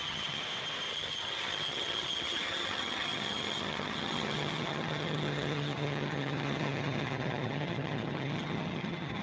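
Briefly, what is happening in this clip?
Jet airliner's engines running.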